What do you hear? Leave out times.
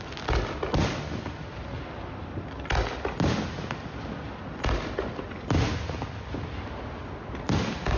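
Aerial fireworks shells bursting overhead.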